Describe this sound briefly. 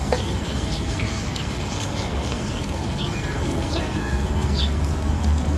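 Outdoor ambience: scattered short bird chirps over a steady low rumble of wind or distant traffic.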